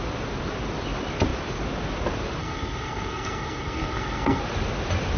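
A cleaver chops down hard once through squid onto a wooden chopping block about four seconds in, after a couple of light taps, over a steady background hiss.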